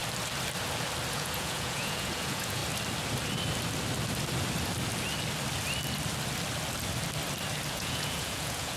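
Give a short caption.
Steady rain falling on shallow floodwater and soaked ground, with scattered drop clicks.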